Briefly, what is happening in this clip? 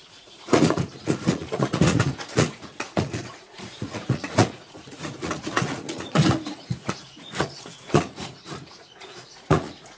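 Irregular knocks, clicks and scraping of the old wooden case and its loose parts as the inner chassis is worked and pulled out by hand, with rattles from the components inside.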